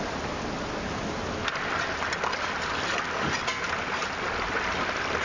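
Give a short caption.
Battered chicken pieces deep-frying in a large pot of hot oil: a steady sizzle of bubbling oil.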